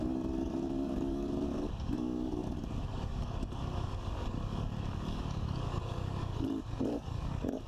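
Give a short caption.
Off-road motorcycle engine running under way, heard from on the bike itself, its pitch rising and falling again and again with the throttle, over steady ride noise.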